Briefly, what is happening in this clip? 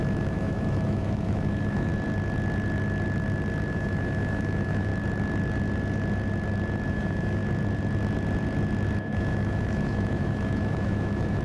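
Helicopter cabin noise in flight: a steady low drone of rotor and engine with a high, steady whine over it.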